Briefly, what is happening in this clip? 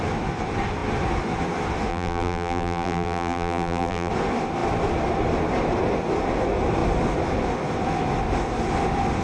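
Osaka Metro Tanimachi Line subway car 22659, a 22 series car with a Hitachi GTO inverter, running between stations.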